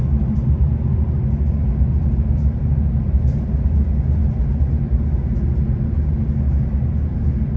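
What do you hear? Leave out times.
Steady low rumble of a V/Line passenger train running along the track, heard from inside the carriage, with faint scattered ticks.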